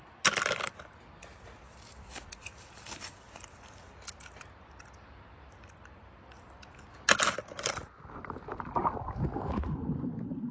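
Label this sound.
water splashing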